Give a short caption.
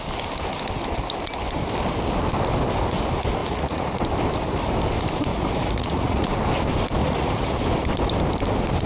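A volcano board sliding fast down loose volcanic gravel: a steady rushing scrape with wind on the microphone and many sharp ticks of flying grit and pebbles.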